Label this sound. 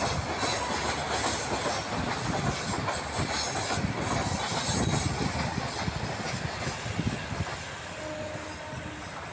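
train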